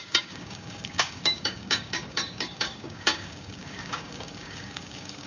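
Metal spatula clanking and scraping against a large flat iron pan of frying oyster omelette: two knocks, then a quick run of about nine more over two seconds, over a steady sizzle of frying.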